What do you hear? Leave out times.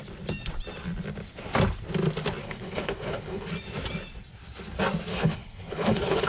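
Irregular plastic knocks, clicks and rattles from handling the plastic coolant reservoir and a plastic bucket held under it while draining the coolant.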